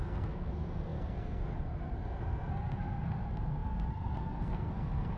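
Go-kart engine running at speed on the straight, its note rising slowly as the kart accelerates, over a heavy low rumble, heard from the onboard camera.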